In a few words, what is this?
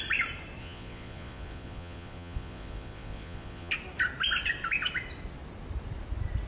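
bulbul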